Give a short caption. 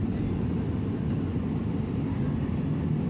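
Steady cabin noise of an Airbus A320 on approach, heard from inside the cabin over the wing: low engine and airflow rumble with a steady hum running through it.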